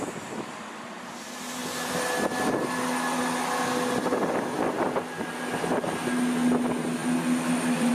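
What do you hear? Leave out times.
Class 170 Turbostar diesel multiple unit moving through the station, its underfloor diesel engines running with a steady drone and whine.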